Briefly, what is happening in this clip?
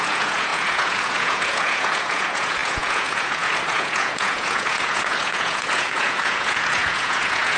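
Audience applauding steadily.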